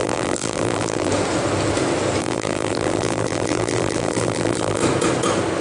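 Hot oil sizzling and bubbling in a frying pan as a wire skimmer scoops out fried okra, with metal clinks of the skimmer against the pan. The clinks come in a quick run of about five a second for a couple of seconds past the middle.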